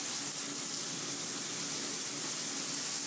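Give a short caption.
Meat frying in hot fat in a stainless steel sauté pan over a gas flame.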